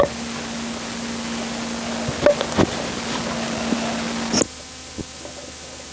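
Background hum and hiss of an old home cassette recording, with a couple of faint knocks. About three-quarters of the way in a sharp click sounds, and the hum and hiss then drop lower.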